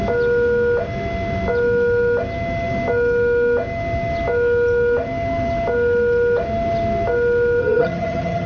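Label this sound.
crossing alarm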